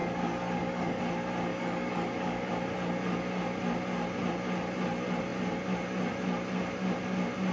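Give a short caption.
A few light knocks and clatter.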